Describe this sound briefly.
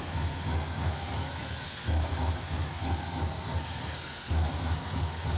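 Finn Power SG 5 CNC punch press running with a steady hiss.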